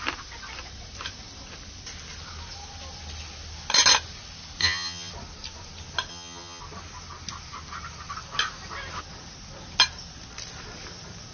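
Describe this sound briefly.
Metal utensils clinking and scraping against cookware in irregular sharp clicks.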